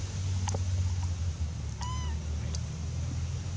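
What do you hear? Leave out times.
A steady low rumble with a faint high hiss and a few light clicks.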